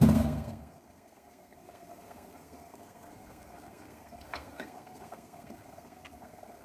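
A wooden spoon knocking against a ceramic serving platter three times in quick succession, then faint clicks as potato cubes are spooned onto lettuce, over a faint steady background noise.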